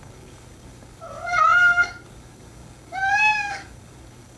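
A pet cat meowing twice, about a second apart, each call lasting under a second; the second call rises and then falls in pitch.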